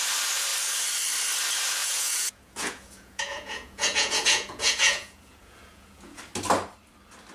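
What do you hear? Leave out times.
Angle grinder grinding down a stainless steel bolt seized in a welded captive nut, a loud steady grinding whose pitch drops under load.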